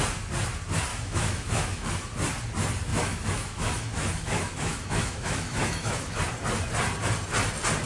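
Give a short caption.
A steam locomotive's chime whistle sounds in four blasts.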